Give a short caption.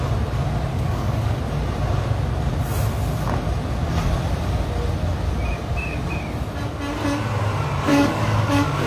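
Semi-truck diesel engines running with a steady low rumble.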